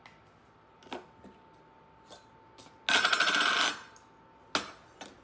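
A person takes a loud slurping sip of broth from a foam cup, lasting about a second, with a few small clicks of the cup and lips before and after.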